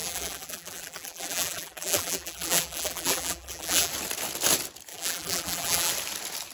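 Clear plastic packaging bag crinkling and rustling as it is handled and a folded T-shirt is pulled out of it; the crackling dies away near the end.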